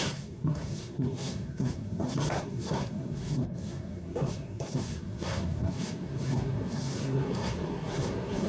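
Wooden spatula scraping and stirring semolina as it dry-roasts in a non-stick kadhai. It makes repeated gritty strokes about two a second, strongest in the first few seconds, over a steady low hum.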